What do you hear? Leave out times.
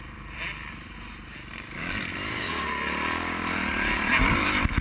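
Onboard sound of a dirt bike being ridden on a motocross track: the engine revs rise and fall again and again, with frequent short knocks from the bumps.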